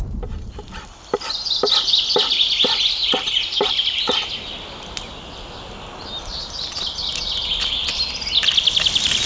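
Forest ambience with birds chirping and a fast trill about eight and a half seconds in. Early on, seven evenly spaced knocks come about two a second, like steps on the forest floor. Later, fine clicks like a wood fire crackling can be heard.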